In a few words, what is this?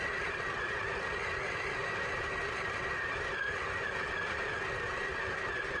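electric motor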